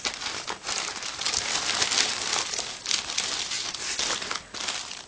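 Paper leaflets and packaged freebies rustling and crinkling as they are handled and shuffled, a dense run of small crackles that dies away about four and a half seconds in.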